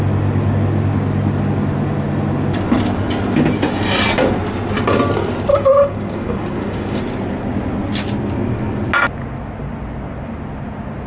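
Electric oven running with a steady low hum, then clicks and clatter as the oven door is opened and the metal baking tray is drawn out on its rack. The last few seconds are quieter.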